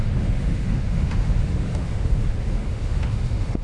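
Wind buffeting an outdoor microphone, giving a low, uneven rumble, with one sharp click near the end.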